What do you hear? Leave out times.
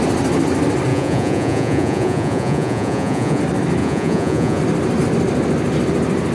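Large diesel bus engines running, mostly idling.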